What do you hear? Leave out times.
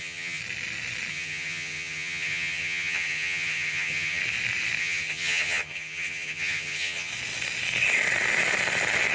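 Block of ice on a red-hot freshly cast metal ingot in its mould, sizzling and crackling as the ice melts and boils off against the hot metal.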